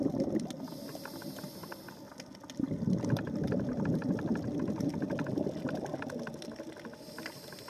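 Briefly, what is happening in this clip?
Scuba diver breathing through a demand regulator, heard underwater: a short high hiss on each inhale.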